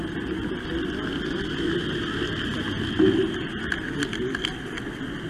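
Running noise of a model train heard from a camera riding on it: a steady hum and rumble from its motor and wheels rolling along the track, with a few short clicks.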